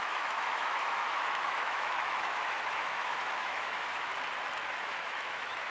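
Crowd applauding, a steady wash of clapping, with a brief whistle right at the start.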